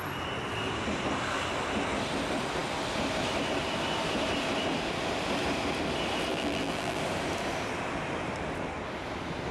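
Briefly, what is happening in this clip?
Steady loud rumble of passing vehicles, with a faint high-pitched whine that comes and goes.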